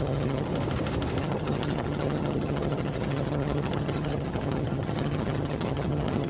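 Boat engine running steadily while the boat moves along the river.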